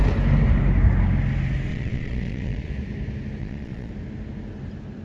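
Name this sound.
motor vehicle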